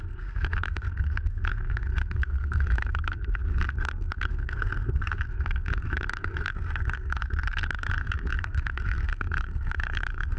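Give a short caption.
Bicycle being ridden over packed snow, picked up by a camera mounted on the bike.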